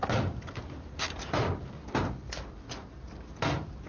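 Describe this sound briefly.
A series of sharp impacts, more than a dozen, at irregular intervals over a steady low hum.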